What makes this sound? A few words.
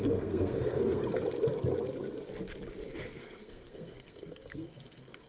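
scuba bubbles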